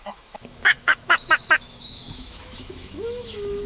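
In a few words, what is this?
animal calls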